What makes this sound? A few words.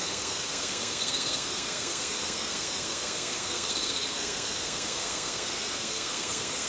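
cuckoo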